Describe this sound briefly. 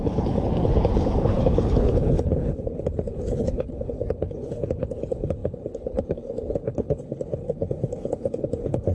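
Longboard wheels rolling on a concrete sidewalk: a steady low rumble with frequent short clicks.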